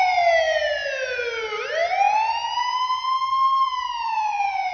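Siren wailing in one slow sweep: the pitch falls, climbs back up about two seconds in, then falls again, and the sound cuts off abruptly just before the end.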